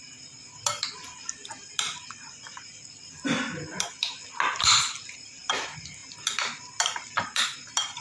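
Metal spoon clinking and scraping against a bowl as raw chicken pieces coated in ground spices are stirred and mixed, in irregular sharp clicks, the loudest a little past halfway.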